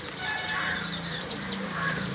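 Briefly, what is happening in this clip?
Chickens clucking.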